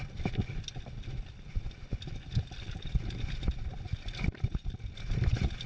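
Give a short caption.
Downhill mountain bike ridden fast over a dirt trail, heard from a camera mounted on the rider or bike: steady tyre and wind rumble with constant rattling and clatter from the chain and frame over bumps.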